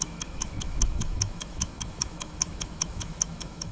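Rapid, even ticking, about five ticks a second, over an uneven low rumble; it stops suddenly near the end.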